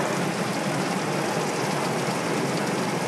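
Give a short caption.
Car wash water spray hitting the car's windshield and body, heard from inside the cabin as a heavy rain-like patter.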